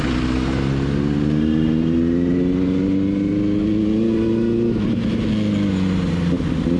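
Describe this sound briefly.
Kawasaki Z900's inline-four engine under way.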